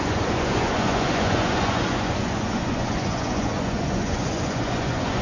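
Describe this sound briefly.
Steady wash of wind and sea water, with a low, uneven wind rumble on the microphone.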